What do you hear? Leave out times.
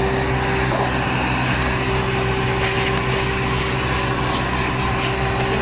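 Bee vacuum's motor running with a steady drone while bees are sucked up from the hive.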